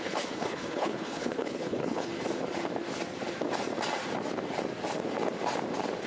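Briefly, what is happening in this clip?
Passenger train running along the track, heard from an open carriage window, with a steady rumble and many sharp clicks from the wheels over rail joints.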